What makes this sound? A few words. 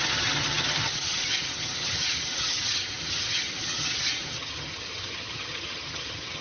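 frying food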